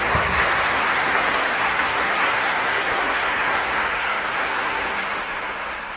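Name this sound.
applause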